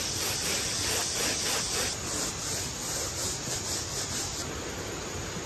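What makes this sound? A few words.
scrub brush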